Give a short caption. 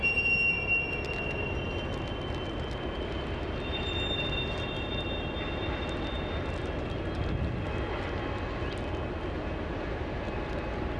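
Steady rumble of a rotary railcar dumper tipping coal cars and dumping their coal.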